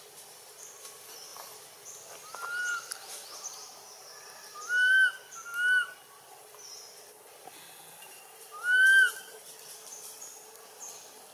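Baby long-tailed macaque crying for its mother with four short, whistle-like calls, each rising and then falling in pitch. The first is weaker, and the three that follow, about five, six and nine seconds in, are loud.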